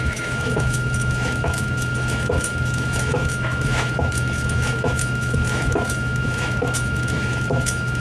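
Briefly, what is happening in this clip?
Roti dough being kneaded by hand on a floured wooden board.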